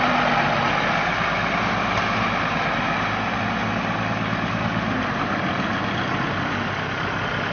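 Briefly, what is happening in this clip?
Diesel engines of six-wheel dump trucks running on a dirt work site, across several edited shots.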